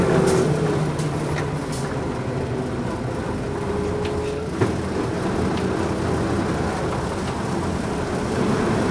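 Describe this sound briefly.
Running sound of a 1989 Nissan Diesel P-U33L city bus's diesel engine while the bus is under way. The engine drones steadily.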